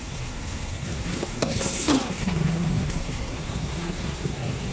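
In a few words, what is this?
traffic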